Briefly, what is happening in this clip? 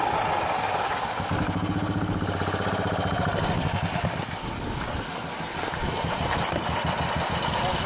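Motorcycle engine running at low speed over a rough, stony dirt road, with knocks and rattles from the bike over the bumps.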